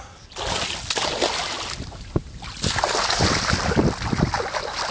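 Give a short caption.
Water splashing and sloshing over wind rumble on the microphone.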